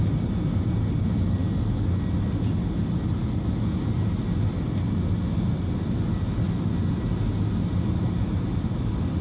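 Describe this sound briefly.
Airbus A321 heard from inside the cabin while taxiing: the engines at low thrust give a steady low rumble with a few faint high whines over it.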